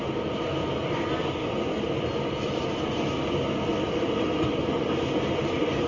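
Steady rumbling background noise with a few faint clinks.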